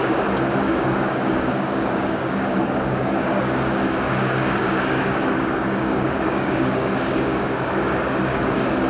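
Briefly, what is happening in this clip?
Saab 340 twin-turboprop airliner running with its engines and propellers at a steady pitch, a constant propeller hum over a rushing engine noise.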